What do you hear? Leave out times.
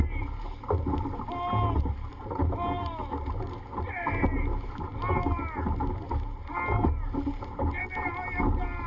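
Dragon boat crew paddling at race pace, about 70 strokes a minute.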